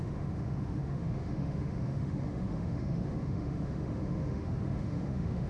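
Steady low rumble of a car driving along, heard from inside the cabin: engine and road noise with no sudden events.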